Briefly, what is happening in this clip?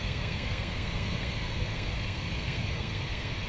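Steady wind rush and road noise from a Volkswagen GTI MK6 cruising at constant speed, as heard from a camera on its hood, with a low engine drone underneath.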